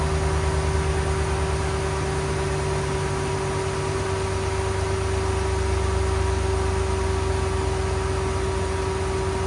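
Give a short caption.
2010 Ram 1500's 5.7 L Hemi V8 idling steadily on a newly fitted crankshaft position sensor, with a steady hum alongside the low engine note.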